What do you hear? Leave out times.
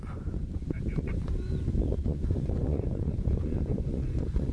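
Hooves of a running wildebeest herd drumming on the ground, a dense, continuous patter of many hoofbeats.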